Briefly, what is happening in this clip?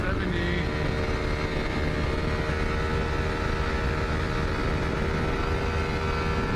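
A Ducati Panigale V4 SP's 1103cc V4 engine under way at speed, with wind rush.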